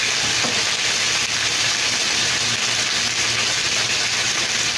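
Beef ribs and blanched green beans sizzling in a frying pan: a steady hiss.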